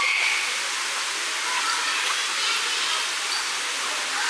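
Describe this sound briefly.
Steady rushing hiss of cascading water at the Nang Manora waterfall.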